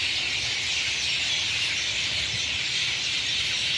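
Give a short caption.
A large flock of birds in the trees making a loud, continuous racket of dense, high-pitched chattering calls.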